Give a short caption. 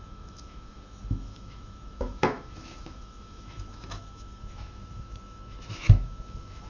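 A knife cutting through a block of firm homemade cheese and knocking on a wooden cutting board, with a few separate knocks as the cheese pieces are set down and moved on the board.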